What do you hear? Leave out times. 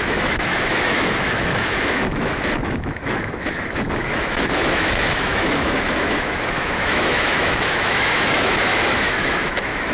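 Wind rushing hard over the microphone of a keychain camera carried on a flying RC sailplane: a loud, steady rush with a faint high tone running through it.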